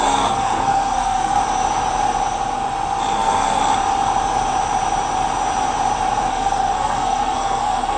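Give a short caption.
Milling machine spindle running with a steady whine as a slot drill cuts spoke cutouts in a hand wheel on a rotary table. Short bursts of higher, harsher cutting noise come and go several times.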